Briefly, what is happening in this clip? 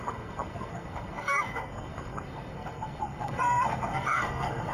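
Chickens giving short squawking calls in three brief bursts, the first and last holding two or three calls each.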